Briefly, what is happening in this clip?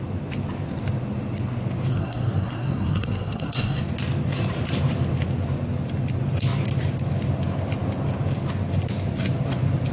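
Small scissors snipping the slit plastic drinking-straw fronds of a craft palm tree.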